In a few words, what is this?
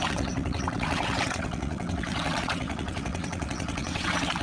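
footsteps in water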